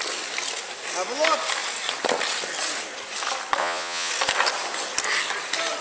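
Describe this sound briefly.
Hockey skates scraping and carving on outdoor rink ice, with several sharp clacks of sticks and puck and shouting voices in the background.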